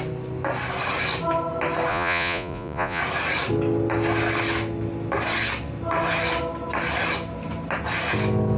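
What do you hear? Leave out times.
Hand block plane shaving wooden inlay strips flush with an oak tabletop.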